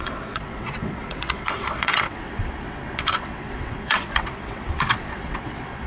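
Scattered sharp clicks and taps of plastic Lego pieces against a Lego baseplate as minifigures and pieces are moved: single clicks and small clusters, the sharpest about four seconds in.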